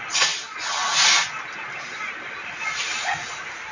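Compressed air hissing from an air-line chuck held on the valve of a 10.00-20 truck tyre, in two short bursts, the second longer, with a sharp click near the end.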